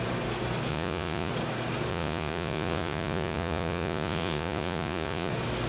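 Graphite pencil sketching on a small paper card: a run of faint, short scratchy strokes, with a longer, stronger stroke about four seconds in. A steady low hum sits underneath.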